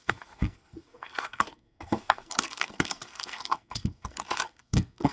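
Foil wrappers of Upper Deck Series 2 hockey card packs being torn open and crinkled in the hands, an irregular run of rustles and crackles.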